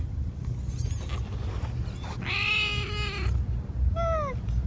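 A very young kitten mewing while being handled: a short falling mew at the start, a long, loud cry about two and a half seconds in, and another short mew falling in pitch about four seconds in.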